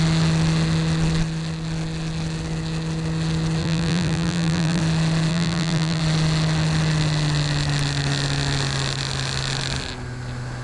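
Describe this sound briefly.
Radio-controlled model aircraft engine running.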